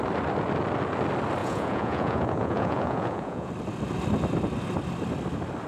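Steady rush of wind on the microphone, with the running noise of a vehicle travelling along a road; it eases a little after the midpoint.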